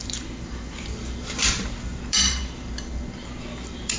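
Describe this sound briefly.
Metal fork tines clinking and scraping against a ceramic plate several times, sharp separate clicks spread through, while a mouthful is chewed.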